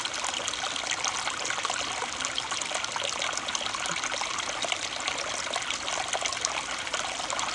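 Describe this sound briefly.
Running water trickling steadily, a continuous splashing hiss with fine ticks and no change through the stretch.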